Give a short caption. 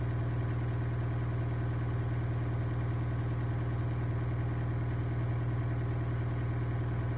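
John Deere skid steer's Yanmar diesel engine idling at a steady, unchanging speed: a low, even drone.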